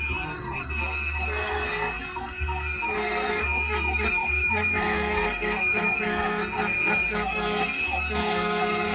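Emergency vehicle siren sounding in traffic, a quickly repeating rising-and-falling yelp over held tones.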